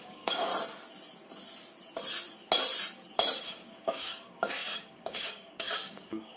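Metal spatula scraping roasted semolina (suji) out of a metal kadai onto a plate: a run of about ten quick scrapes of metal on metal, with the gritty rasp of the dry grains.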